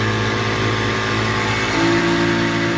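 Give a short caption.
1951 Mercury KG-4 Hurricane 7.5 hp two-stroke outboard motor running under way, pushing the boat.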